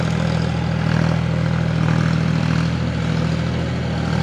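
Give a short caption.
John Deere 5050D tractor's three-cylinder diesel running steadily under load in low-range third gear, pulling a rotary tiller through a flooded paddy field, with water churning around the wheels and tiller.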